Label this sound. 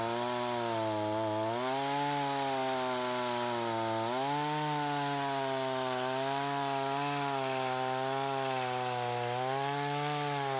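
chainsaw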